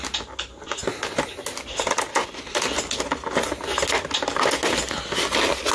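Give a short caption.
Clear plastic blister tray of an action-figure package being handled and pried open: irregular crinkles, clicks and sharper snaps of thin plastic.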